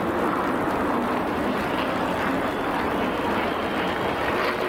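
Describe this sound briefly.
A field of NASCAR Modified race cars' V8 engines running on the track, heard from the grandstand as one steady, continuous blended engine noise.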